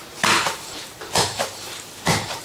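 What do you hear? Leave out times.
A wooden pestle pounding fufu dough in a wooden mortar.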